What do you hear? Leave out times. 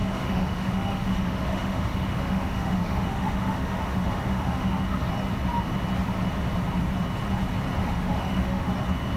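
Running sound of a JR West 223 series 2000 subseries electric train with a Hitachi IGBT inverter, travelling at a steady speed: a steady low rumble from the wheels and track, with a faint constant whine above it.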